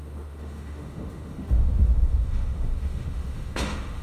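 A deep, thunder-like rumble that swells suddenly about two seconds in and then holds, with a single sharp crack near the end.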